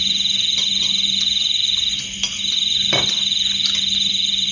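Chorus of night insects trilling steadily at a high pitch, the trill breaking off briefly about halfway through, with a couple of faint clicks.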